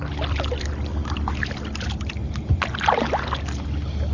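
Kayak being paddled: a double-bladed paddle dipping in and out of the water, with small splashes, drips and light knocks over a steady low hum.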